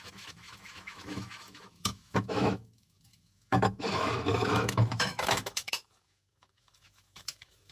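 Spoon stirring thick bechamel sauce in a pan, then a few knocks and a louder rushing noise of about two seconds midway; after that, near silence with a few clicks.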